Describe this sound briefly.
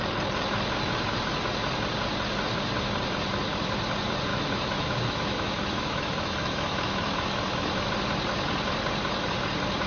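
2017 Ford F-250 Super Duty engine idling steadily, heard from under the front of the truck while the front wheels are steered from side to side to check the new steering stabilizers for binding.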